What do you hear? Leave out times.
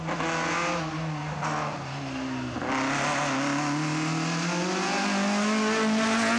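Small racing hatchbacks' engines revving hard and dropping back over and over as they accelerate and brake through a cone slalom, one car after another.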